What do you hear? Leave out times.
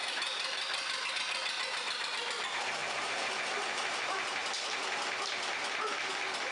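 Zetor 25K tractor's two-cylinder diesel engine idling steadily, freshly started after glow-plug preheating.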